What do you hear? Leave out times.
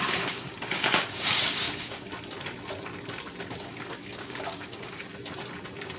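Plastic bag rustling and crinkling in bursts as it is handled.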